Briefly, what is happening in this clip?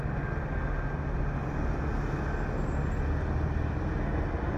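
Steady roadway traffic noise: a continuous dull rumble with no distinct events.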